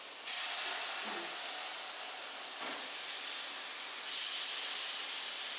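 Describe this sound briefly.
Raw chicken pieces sizzling as they are dropped into a pot of hot oil with fried onion, garlic and spices to sear.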